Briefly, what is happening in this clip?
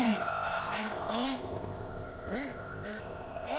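Radio-controlled truck's motor running in short throttle bursts.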